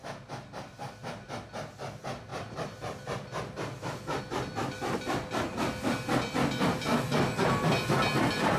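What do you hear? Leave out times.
Steam-train chugging: a fast, even hissing beat that starts faint and grows steadily louder.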